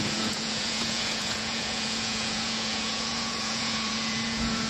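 Steady mechanical hum and whir with a constant low tone, typical of a hydraulic baler's electric motor and pump running idle.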